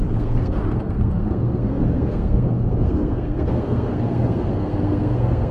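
Steady low background rumble with a faint hum, the ambient noise of an indoor shopping centre.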